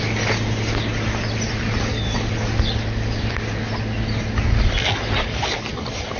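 Boston terrier puppies giving a few faint, short squeaks over a steady low hum.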